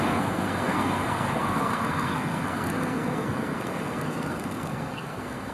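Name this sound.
bicycle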